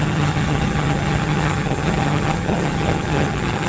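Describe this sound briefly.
Motorcycle riding in traffic: the engine runs with wind and road noise over the microphone, holding a steady hum for a stretch.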